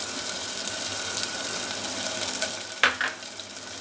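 Onion paste frying in hot ghee in a clay pot, a steady sizzle with fine crackle, as a wooden spatula scrapes it in and stirs. About three seconds in come two short, sharp scrapes.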